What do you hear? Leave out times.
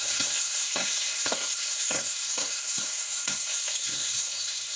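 Chopped onions sizzling in hot oil in an aluminium pressure cooker, frying with tempering spices.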